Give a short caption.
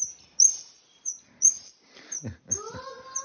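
Marmoset giving a series of high-pitched phee calls: about five whistled calls, each rising in pitch and ending in a quick downward drop.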